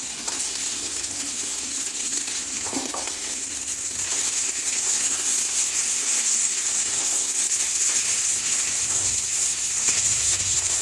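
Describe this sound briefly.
Spiral pasta with vegetables and chopped egg sizzling steadily in a frying pan as a wooden spatula stirs it.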